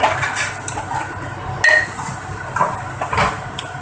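Metal ladle stirring thick mutton curry in a metal pot, scraping and knocking against the pot with a few irregular clanks; the loudest, about two seconds in, rings briefly.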